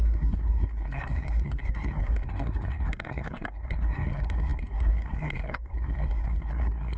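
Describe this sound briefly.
Wind buffeting the microphone of a camera riding on a mountain bike: a loud, constant low rumble, with frequent knocks and rattles from the bike over rough trail.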